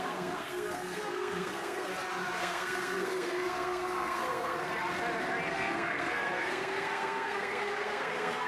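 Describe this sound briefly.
Several Mod Lite dirt-track race cars' engines running at racing speed, the pitch of the pack rising and falling as the cars accelerate and lift.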